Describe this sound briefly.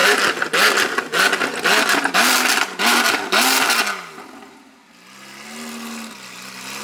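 Lamborghini Aventador SVJ's 6.5-litre V12 through a Novitec exhaust, revved while standing.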